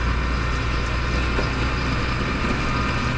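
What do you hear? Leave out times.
Cab interior sound of a Dongfeng Chenglong 375 truck cruising on the highway: the diesel engine hums steadily under a wash of road and cab noise.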